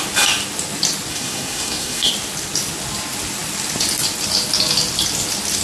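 Tofu patties shallow-frying in hot oil in a wok: a steady sizzle with scattered pops and crackles, the patties' undersides browning before they are turned.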